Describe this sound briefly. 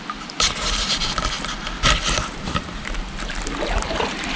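Kayak paddle strokes splashing in the water.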